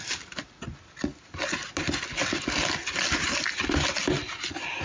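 Fork stirring a sticky flour-and-water dough in a glass bowl: irregular squishing and scraping, with a few sharp clinks of the fork against the glass.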